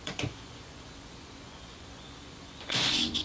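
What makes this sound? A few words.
staple gun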